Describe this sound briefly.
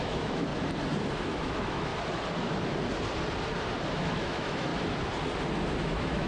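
Chime whistle of a 1928 steam locomotive blowing three long blasts.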